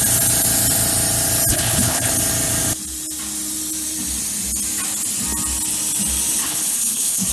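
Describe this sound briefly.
Airbrush spraying paint: a steady hiss of compressed air through the nozzle.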